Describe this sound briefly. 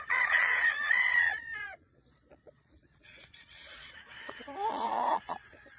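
Gamefowl roosters crowing, with chicken clucking between.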